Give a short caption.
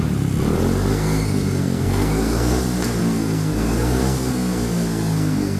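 Yamaha NMAX 155's single-cylinder scooter engine running through a black aftermarket SKR racing exhaust with a small round silencer, its pitch rising and falling as the throttle is worked. The exhaust note is not too shrill but still has a clear voice.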